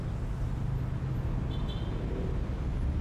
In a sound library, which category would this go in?
Soundscapes > Urban